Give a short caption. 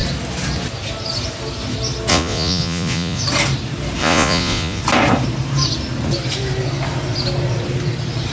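Sparse clinks and knocks of metal spoons and pans over a quiet background.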